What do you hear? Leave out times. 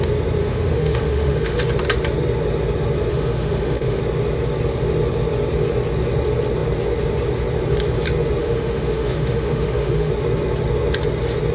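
A steady low hum, with a few brief clicks scattered through it.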